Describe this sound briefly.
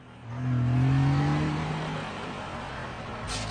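A car engine revving, sped up like the rest of the track: its pitch glides up and down as it fades in.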